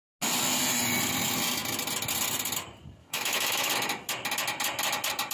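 Loud steady mechanical noise for a couple of seconds, then, after a brief drop, a fast mechanical rattle of sharp clicks, several a second.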